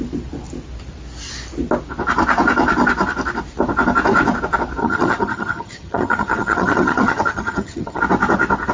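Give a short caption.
A coin scratching the coating off a scratch-off lottery ticket.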